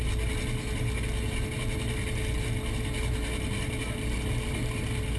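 Powerboat engines idling at the dock: a steady low rumble with a constant hum over it.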